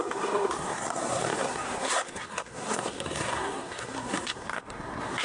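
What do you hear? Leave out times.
Skateboard wheels rolling over rough concrete, a loud steady rolling noise.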